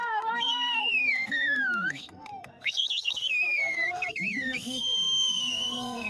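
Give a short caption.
Several high voices calling out in long, held tones. Some of the notes waver and one slides steadily down.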